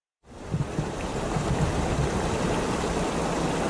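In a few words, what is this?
waterfall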